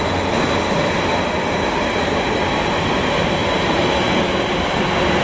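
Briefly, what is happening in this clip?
Class 37 diesel-electric locomotive running as it approaches slowly, its English Electric V12 engine under a steady din of wheels on rail, with a high squeal from the wheels on the curved track.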